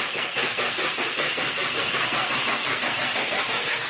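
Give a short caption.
Saddle-tank steam locomotive pulling away with a train.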